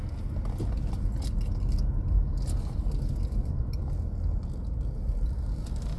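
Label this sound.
car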